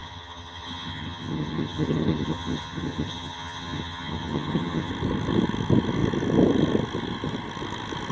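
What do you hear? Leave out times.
Kubota M6040SU tractor's four-cylinder diesel engine running steadily under load while disc-ploughing, growing louder as the tractor comes closer.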